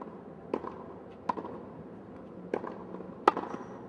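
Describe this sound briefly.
Tennis ball struck by a racket again and again in a rally.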